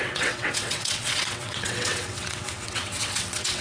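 Plastic wrapper crinkling as a small packet is handled in the hands: faint, irregular crackles throughout.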